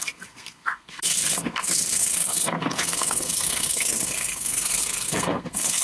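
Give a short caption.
Scattered clicks and knocks of grinder parts being handled in a tub of soapy water.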